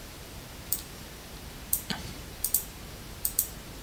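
About six light, sharp clicks from a computer's mouse buttons and keys, two of them in quick pairs, over faint room hiss.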